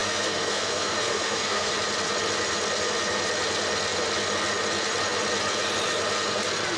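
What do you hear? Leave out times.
Metal lathe running, its four-jaw chuck spinning a plate while a tool in the toolpost bores out the plate's centre hole.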